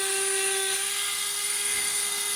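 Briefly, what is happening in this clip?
Dremel rotary tool running with a steady high whine, its engraving bit grinding into weathered wood.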